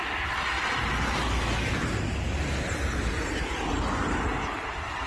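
A small van approaching and passing close by on the road, its tyre and engine noise swelling, peaking and fading away, with a low rumble underneath.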